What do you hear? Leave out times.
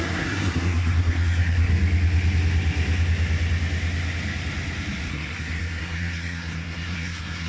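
Two KCSM diesel-electric road locomotives, 2088 leading and 2068 trailing, working under load as the train climbs the line.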